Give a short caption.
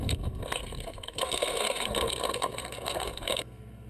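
Steady rush of wind buffeting the camera microphone on a hang glider gliding in to land.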